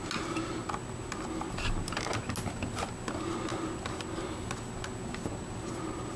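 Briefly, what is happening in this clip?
Small screwdriver working screws out of the plastic body of a Vivitar 2800 flash: faint, scattered clicks and light scraping of the driver tip and the handled flash case.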